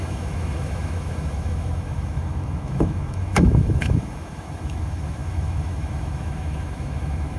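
A pickup truck's door latch clicks about three seconds in, then a louder clunk follows as the driver's door is pulled open, over a steady low rumble.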